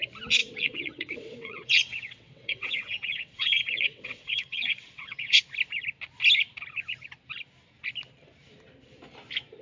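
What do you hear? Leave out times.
Indian ringneck parakeets chattering and calling: a near-continuous stream of rapid chirps.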